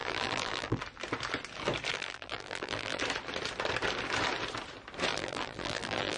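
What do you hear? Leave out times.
Clear plastic parts bags crinkling and rustling as they are handled and set down, an irregular crackle throughout.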